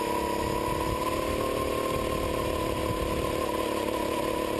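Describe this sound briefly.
Kart engine running hard under load on a lap.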